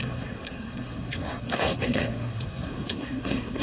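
Eating cooked clams by hand: shells clicking and scraping against coconut-shell bowls, with wet chewing and lip-smacking. A sharp click just over a second in is the loudest sound.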